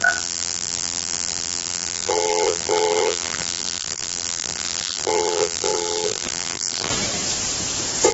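A single touch-tone keypress beep just after the start, then a faint British telephone ringback tone, the double ring sounding twice about three seconds apart, heard over the phone line as the call rings through after a menu option is chosen.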